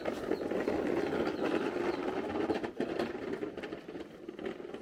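A toddler's plastic push toy scraping and rattling as it is shoved across dry dirt and grit, a continuous rough rattle that dips briefly about three seconds in.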